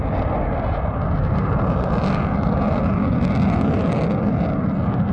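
Jet noise from a Sukhoi Su-30SM fighter's twin turbofan engines as it flies past overhead, a steady rushing roar that swells a little in the middle and eases off toward the end.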